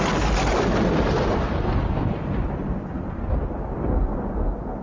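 A sudden loud, rumbling boom that slowly dies away over several seconds, its deep rumble lasting longer than its hiss.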